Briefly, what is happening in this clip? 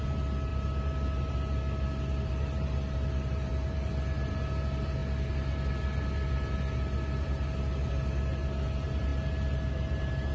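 Helicopter cabin noise in level flight: a loud, steady low drone from the rotor and engine, with a steady whine of several high tones over it.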